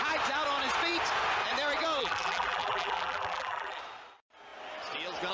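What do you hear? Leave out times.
Arena crowd shouting and cheering during a boxing bout, with many overlapping voices.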